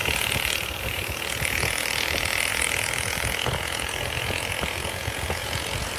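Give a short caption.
Wind buffeting the microphone of a Yamaha motor scooter riding at about 40 km/h, with the scooter's engine and road noise steady underneath.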